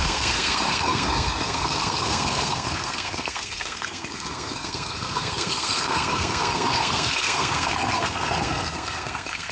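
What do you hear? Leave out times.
Water pouring steadily from the open end of an irrigation pipe and splashing onto grass, with a plastic bottle held in the stream being filled.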